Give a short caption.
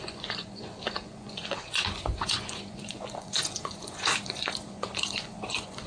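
Close-miked eating: biting and chewing slow-cooked meat off a rib bone.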